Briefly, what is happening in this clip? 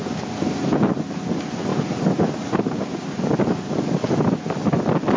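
Wind buffeting the microphone in uneven gusts on the open deck of a passenger ferry under way, over the rush of its churning wake.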